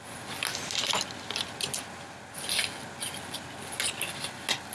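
Handling noise of a lace button-up shirt being moved and folded: scattered short rustles of fabric with a few sharp clicks.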